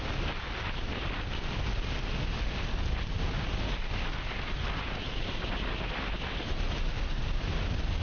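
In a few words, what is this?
wind noise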